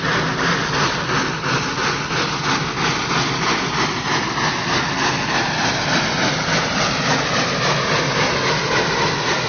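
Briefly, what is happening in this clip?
South Australian Railways 400 class Beyer-Garratt, an articulated narrow-gauge steam locomotive, starting off with a heavy ore train.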